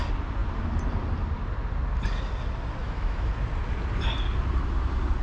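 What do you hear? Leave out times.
Steady low rumbling background noise.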